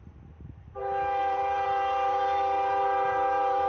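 CSX freight locomotive's air horn sounding one long, steady blast of about three seconds, a chord of several tones at once, starting about half a second in and cutting off near the end.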